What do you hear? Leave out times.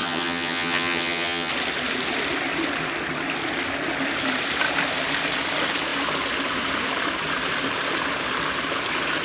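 Shallow stream water flowing and trickling over rocks, a steady rushing with no pauses.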